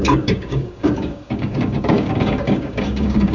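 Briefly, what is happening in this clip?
Budgerigars chattering: fast clicks, squeaks and warbles in bursts.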